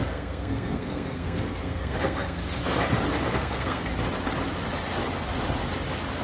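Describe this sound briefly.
Diesel engine of a Doosan excavator running steadily as it demolishes a building.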